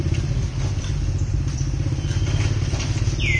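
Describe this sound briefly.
An engine running steadily, a low pulsing rumble.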